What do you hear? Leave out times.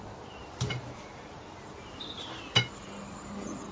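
Small birds chirping in the background throughout, over a faint steady low hum.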